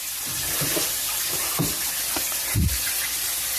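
A faint steady hiss, with a few light knocks and one duller thump about three quarters of the way through.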